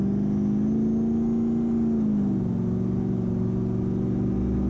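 Duramax 6.6-litre V8 turbodiesel pulling hard under full throttle, heard from inside the pickup's cab as it accelerates from about 50 mph. The engine note holds high and steady, dips slightly about two and a half seconds in, then holds again.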